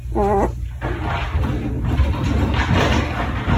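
A five-day-old German shepherd puppy gives one short whimper about half a second in, followed by a few seconds of soft rustling as it crawls on a fleece blanket.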